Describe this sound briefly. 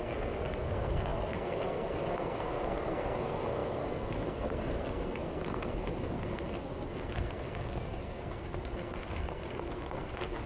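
Mountain bike tyres rolling over a gravel trail, a steady crackling crunch, with wind buffeting the microphone in uneven low gusts.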